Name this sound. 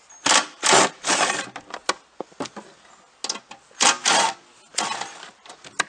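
impact driver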